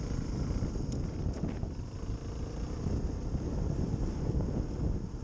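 Single-cylinder four-stroke trail motorcycle engine running steadily while the bike is ridden, heard through heavy wind rumble on the camera microphone. Two faint clicks about a second in.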